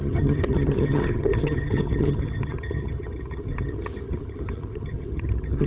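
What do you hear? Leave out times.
A mountain bike climbing rocky singletrack, heard from a camera carried by the rider: a steady low rumble of wind and handling on the microphone.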